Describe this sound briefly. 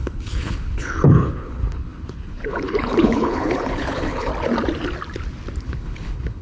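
Double-bladed paddle strokes in the water beside a metal canoe: swishing and splashing in three spells.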